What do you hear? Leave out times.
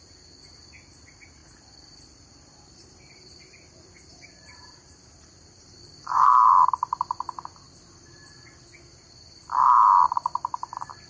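Zebra dove cooing.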